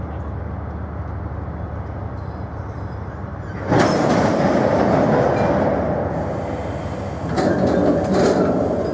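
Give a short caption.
Freight train of tank wagons rolling slowly through a station over a steady low rumble.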